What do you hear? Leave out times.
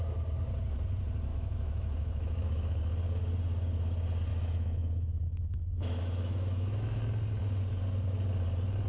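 Side-by-side UTV running at low trail speed, a steady low engine drone with some driveline and tyre noise.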